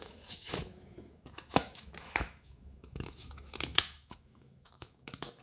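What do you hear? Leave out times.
Cardboard package of a tempered-glass screen protector being torn open by hand in irregular rips and crinkles, because it will not open along its tear line.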